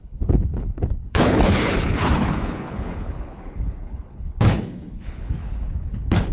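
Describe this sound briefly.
6-inch (150 mm) aerial salute shells exploding.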